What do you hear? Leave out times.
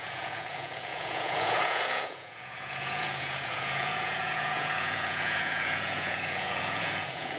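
Engines of off-road rock buggies running, mostly idling with a steady rumble.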